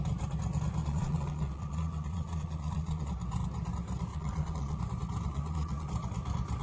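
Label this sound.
car engine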